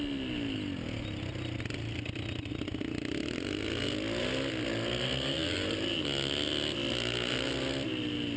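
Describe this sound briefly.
Dirt bike engine heard close up from the bike itself, revving up and dropping back again and again as the rider accelerates, shifts and rolls off through the turns.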